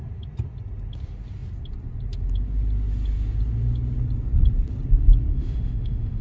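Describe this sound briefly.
Car cabin noise.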